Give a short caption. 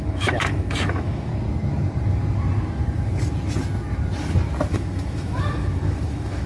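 Plastic spinal backboard scraping and knocking against pavement in a few short bursts as it is handled under a person being log-rolled, over a steady low background rumble and low voices.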